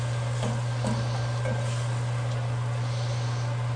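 A plastic spoon stirring meat in coconut milk in a steel stockpot, giving a few faint soft taps over a steady low hum.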